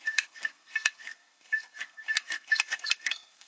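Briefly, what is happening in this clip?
Metal clinks, knocks and clanks as an old foot pump's steel frame and coil springs are handled and turned over.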